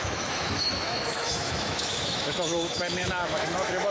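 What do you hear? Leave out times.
A basketball bouncing on a hardwood court amid players' voices and shouts, echoing in a large domed hall.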